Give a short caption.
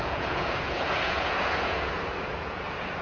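Landing airliner's jet engines.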